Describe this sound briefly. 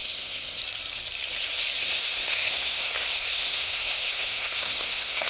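Turmeric-coated hilsa fish pieces frying in hot oil in an iron kadai: a loud, steady sizzle.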